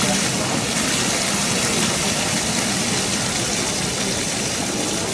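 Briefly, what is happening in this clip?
Fountain jets splashing steadily, an even rush of falling water.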